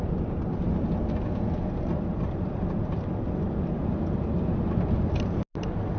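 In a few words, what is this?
vehicle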